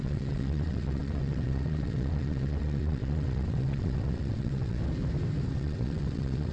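Steady drone of a large military aircraft's engines and rushing air inside the cockpit in low-level flight, with a faint steady whine above it and a single click about three and a half seconds in.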